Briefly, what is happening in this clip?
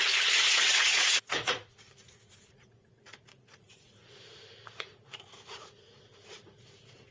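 A birch-plywood adapter ring rubbed back and forth by hand on a sheet of coarse P60 sandpaper laid flat, to take material off its flange so it sits flat.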